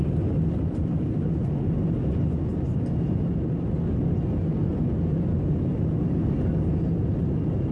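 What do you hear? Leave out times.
Jet airliner taxiing, heard from inside the cabin: a steady low rumble of engines and airframe.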